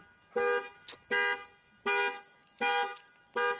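Car horn of a 2018 Ford Mustang GT honking over and over as its alarm goes off: six short honks about three quarters of a second apart. The alarm has been set off while the hood is being opened.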